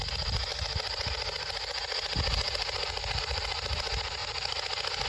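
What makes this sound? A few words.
spirit box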